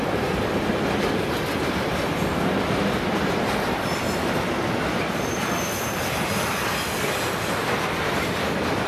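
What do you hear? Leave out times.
A train running past on the rails, a steady loud rumble of wheels and cars.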